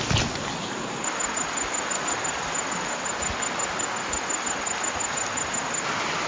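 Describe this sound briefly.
Footsteps and rustling through grass.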